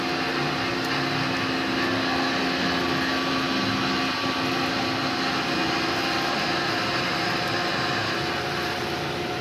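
A steady mechanical hum with several held tones. Near the end comes a quick falling whistle-like glide.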